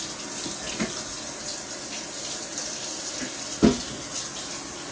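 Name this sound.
water faucet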